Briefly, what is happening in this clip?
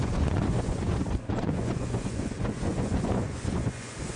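Wind buffeting the microphone on a rigid inflatable boat running at speed, with water rushing and slapping against the hull and the boat's motor running underneath.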